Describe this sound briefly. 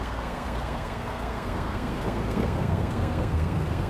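Steady rushing noise of a severe storm, rain and wind.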